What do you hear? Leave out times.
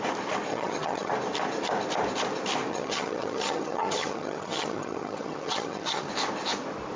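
Chef's knife chopping carrot on a wooden cutting board.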